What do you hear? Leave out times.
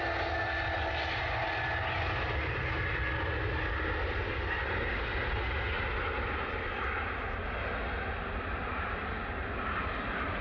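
Antonov An-124's four D-18T turbofans at takeoff power as it rolls, lifts off and climbs away: loud, steady engine noise with a deep rumble underneath and a high whine that slowly falls in pitch as the aircraft passes.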